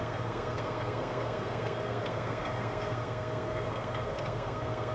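Clausing Colchester Mastiff VS gap-bed engine lathe running at a steady speed: an even mechanical hum with a constant whine, and faint light ticks a few times a second on top.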